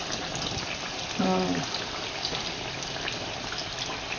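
Chebureki pasties frying in a generous amount of olive oil in a pan: a steady sizzle full of tiny crackles and pops.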